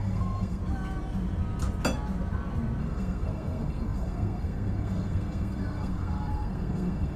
Hafenbaude, Berlin Köpenick - pub ambience
Hafenbaude, a little pub at the ferry boat pier, Sunday afternoon ambience
(Sony PCM D50, Primo EM172)
Berlin, Germany, 16 October 2016, 14:20